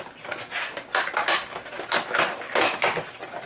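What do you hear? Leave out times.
Cardboard Funko Dorbz figure box being opened by hand and its clear plastic insert pulled out.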